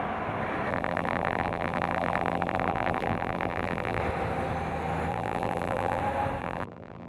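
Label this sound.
truck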